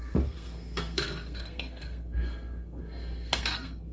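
Metal spoon clinking and scraping against a glass bowl as it scoops soft white cheese filling, in a few separate knocks.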